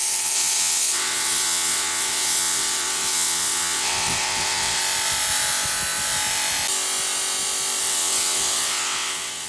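Bench grinder motor running, with a small metal part held against its spinning wheel, making a steady grinding hiss over a faint motor hum. The sound shifts abruptly a few times and fades out near the end.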